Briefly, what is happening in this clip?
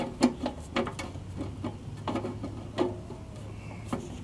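Rapid metallic clicking in several bursts.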